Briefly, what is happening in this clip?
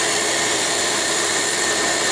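A Dumore toolpost grinder running together with a vacuum cleaner, a loud steady mix of whine and rushing noise, while the grinding wheel is dressed on a diamond nib.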